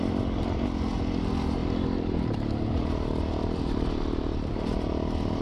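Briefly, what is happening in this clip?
Yamaha YZ450FX's single-cylinder four-stroke engine running on an off-road trail ride.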